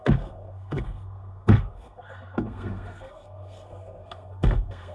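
An axe striking hardened chicken-coop deep litter of straw and pine shavings, chopping the compacted bedding loose. Five sharp strikes at uneven intervals, four in the first three seconds and the last after a pause.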